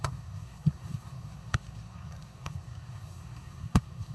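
A football being kicked repeatedly on a grass pitch: sharp thuds at uneven intervals, the loudest near the start and about three and a half seconds in.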